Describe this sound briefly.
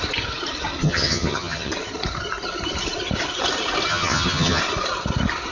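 Steady rush like running water, with scattered irregular knocks and clacks of stones as two 1/10-scale electric RC trucks crawl over a rocky trail.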